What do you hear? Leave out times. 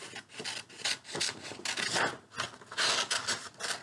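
Scissors cutting a circle out of red construction paper, a run of quick snips with the paper crackling.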